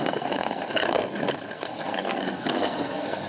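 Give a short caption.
Battery-powered Plarail toy train (Thomas the Tank Engine) running on plastic track: a steady whirring from its motor and gears, with frequent clicks as the wheels cross the track joints.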